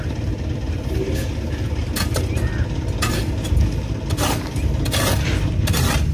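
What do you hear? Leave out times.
Irregular sharp clicks and light knocks, like tools and cable being handled, over a steady low rumble.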